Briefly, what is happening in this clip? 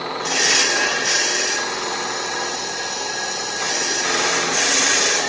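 Single-spindle CNC wood lathe turning a wooden spindle, its cutter shearing the spinning wood with a steady rasping, over a steady high whine from the machine.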